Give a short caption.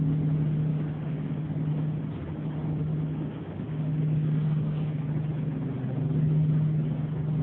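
A steady low mechanical hum, engine-like, holding one pitch.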